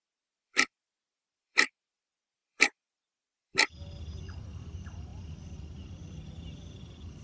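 Five sharp ticks exactly one second apart over dead silence, like an edited-in clock-tick effect. About three and a half seconds in, the night background returns: a steady insect chirping over a low hum.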